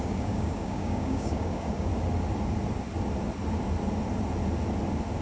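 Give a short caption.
Steady road and engine noise heard inside a moving car's cabin: an even low rumble with a faint hiss above it.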